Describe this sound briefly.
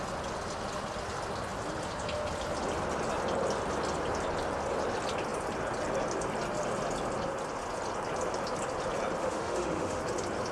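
High-pressure water jet from a robotic wash monitor blasting mud off a bulldozer's tracks, a loud steady hiss.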